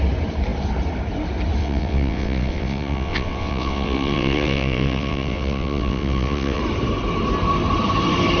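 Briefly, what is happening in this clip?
Rumble of a train running on rails, steady and low.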